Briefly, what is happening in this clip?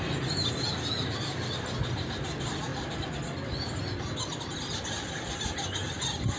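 A colony of bats squeaking and chittering inside a rock cave, a steady mass of high chirps.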